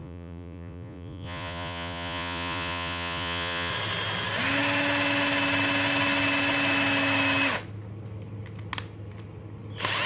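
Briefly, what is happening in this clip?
Xenon XN-CDD505 cordless drill-driver, set to speed 1, drilling into a wooden block with a twist bit made for metal.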